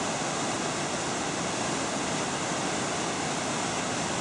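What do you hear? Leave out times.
Waterfall pouring over a weir-like ledge and crashing into a churning, rocky pool: a steady, even rush of white water.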